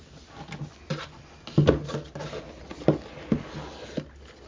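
A cardboard laptop box being handled and its lid lifted off: a scatter of light knocks and rubs of cardboard, the sharpest about two and three seconds in.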